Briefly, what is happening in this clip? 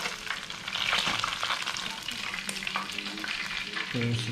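Fish frying in a pan of hot oil, a steady crackling sizzle, with occasional clicks of a metal spatula against the pan.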